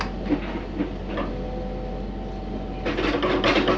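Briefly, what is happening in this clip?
Diesel engine of a working excavator running steadily.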